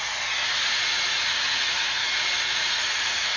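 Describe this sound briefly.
A few small clicks and taps of plastic and metal parts being handled.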